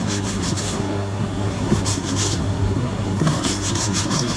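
Kitchen knife slicing through a rolled log of thin dough with walnut filling on a granite countertop: faint, repeated short scraping cuts.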